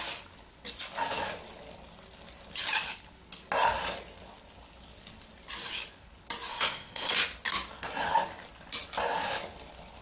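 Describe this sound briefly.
Steel spoon stirring and scraping thick grated-carrot halwa around a large aluminium pot.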